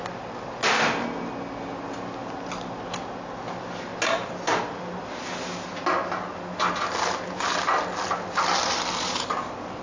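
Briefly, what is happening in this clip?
Kitchen clatter of baking pans and utensils being handled.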